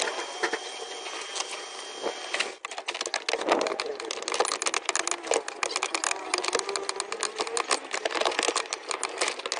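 Small, irregular clicks and rattles of plastic dashboard and air-conditioning housing parts handled and fitted back into place by hand. The clicking starts about two and a half seconds in and grows dense.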